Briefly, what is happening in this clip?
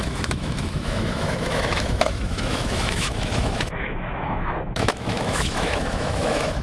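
Skateboard wheels rolling over concrete, with frequent clacks and knocks as the board pops, lands and grinds on ledges.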